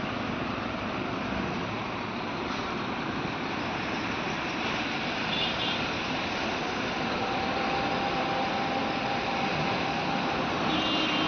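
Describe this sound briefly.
Steady hum of slow, jammed road traffic on a mountain highway, engines of cars, buses and trucks running.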